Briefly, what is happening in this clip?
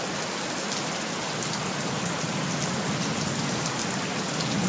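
Steady rain falling, an even hiss with scattered drop ticks.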